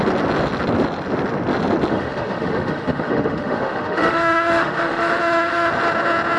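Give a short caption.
Wind rushing over the microphone while riding an e-bike, a loud steady rush.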